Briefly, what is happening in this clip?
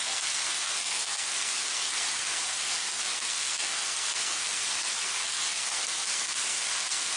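Soft rain ambience track: a steady hiss of falling rain with faint scattered drop ticks.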